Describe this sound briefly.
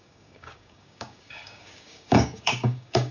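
A spoon stirring and scraping wet ingredients into flour in a plastic mixing bowl.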